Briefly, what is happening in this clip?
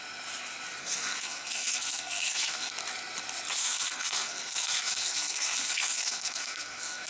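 Plastic packaging and sheet rustling and crinkling as a handlebar headlight switch and its cable are handled and dragged across it, with a few sharp clicks.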